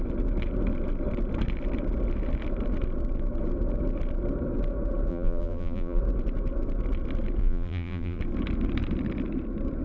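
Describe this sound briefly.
Wind rumbling heavily over a camera microphone on a bicycle descending at speed, mixed with tyre noise on the road.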